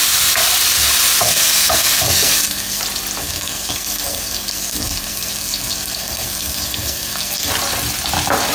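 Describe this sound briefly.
Food sizzling in a frying pan while being stirred with a utensil.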